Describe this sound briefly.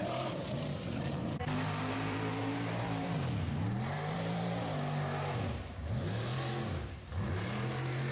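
Lifted mud-bog truck's engine running loud and revving, its pitch dipping sharply and sweeping back up several times as the throttle is let off and opened again.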